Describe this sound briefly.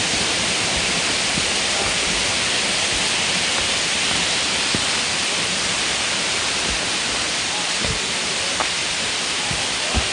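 Steady rushing hiss of a waterfall's falling water.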